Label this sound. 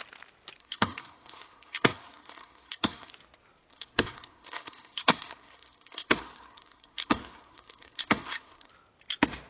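axe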